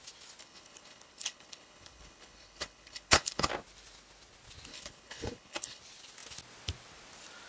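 Ceiling-fan wires and their quick connectors being handled and taped: a few scattered small clicks and taps, then a stretch of rustling near the end.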